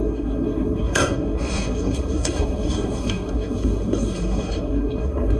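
Close-up chewing and wet mouth sounds of someone eating, soft and scattered, over a steady low hum. About a second in, a single sharp click, the metal fork set down on the ceramic plate.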